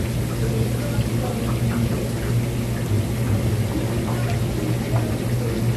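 Sliced bell peppers and onions sizzling in two frying pans over gas burners: a steady hiss with scattered faint crackles, over a constant low hum.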